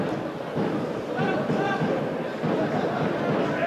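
Football crowd in the stands: many voices at once, overlapping shouts and chants with no single speaker standing out.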